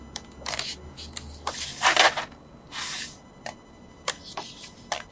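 Pages of a thick album photo book being turned by hand: paper rustling with a few light taps and ticks, the loudest rustle about one and a half seconds in.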